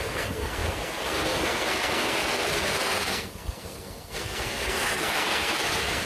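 Garden hose spray nozzle jetting water, a steady hiss of spray that drops out for about a second midway and then resumes.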